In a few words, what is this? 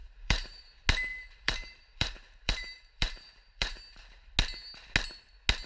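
pistol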